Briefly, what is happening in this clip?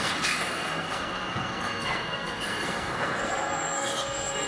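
Meat-processing and packing-line machinery running.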